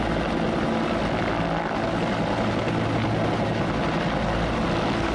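Two military helicopters hovering low, their rotors and turbine engines running at a steady, even level.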